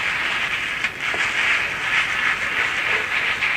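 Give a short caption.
Wet konjac sponge rubbed in circles over the skin of the face: a faint, continuous squishy rubbing.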